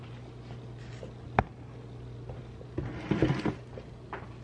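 A steady low hum, with one sharp click about a second in and a short bout of rustling and knocks around four seconds: someone handling things at a kitchen counter.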